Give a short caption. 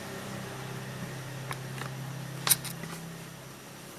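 Handling noise from a pleated batik cloth being folded in the hands.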